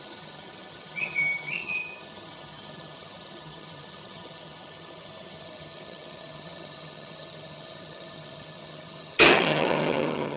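Steel reinforcing bar snapping under tension in a hydraulic universal testing machine: one sudden loud bang near the end that rings away over about a second, over the machine's steady hum. A few short high chirps come about a second in.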